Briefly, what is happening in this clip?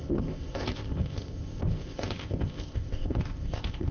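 Film soundtrack: a steady low rumble with irregular sharp knocks and clicks scattered through it.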